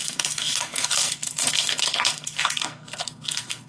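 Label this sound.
foil wrapper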